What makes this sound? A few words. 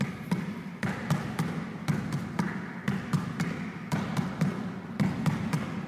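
basketball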